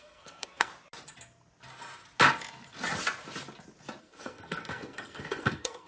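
Metal knocks and clatter as a small four-stroke generator engine is lowered into its tubular steel frame and shifted into place. There are sharp clanks about half a second in, a loud one about two seconds in, and another near the end, with lighter rattling between.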